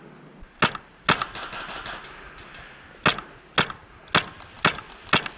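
Airsoft rifle firing single shots: seven sharp cracks, two about a second in, then five more evenly about half a second apart.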